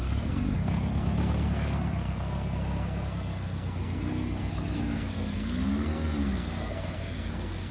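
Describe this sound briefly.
Engines of lifted UAZ off-road vehicles on big mud tyres revving up and down repeatedly as they crawl through mud and water.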